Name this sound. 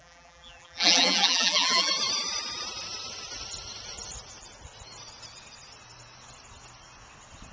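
RC truck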